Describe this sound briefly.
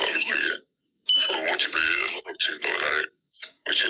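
Speech played back from a voice-note recording.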